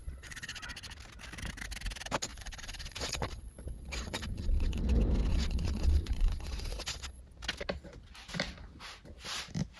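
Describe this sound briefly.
Carpenter's pencil scratching across an MDF board in short strokes as curved lines are drawn.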